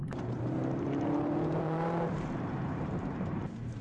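Mercedes-AMG CLA45 S's turbocharged four-cylinder engine under hard acceleration, heard from inside the cabin. Its pitch climbs for about two seconds, then drops back. The occupants think the engine note is partly played through the car's speakers, making it sound exaggerated.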